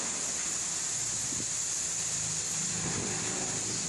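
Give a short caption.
Steady hiss of a storm.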